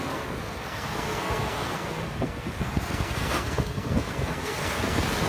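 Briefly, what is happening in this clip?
Small waves breaking and washing up on a sandy beach.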